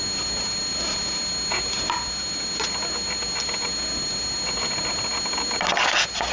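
Light ticking and clicking of hand work with a balsa stripper and metal template on balsa sheet, with one sharp click about two seconds in and a burst of clicking and clatter near the end. A steady high whine underneath cuts off as the clatter starts.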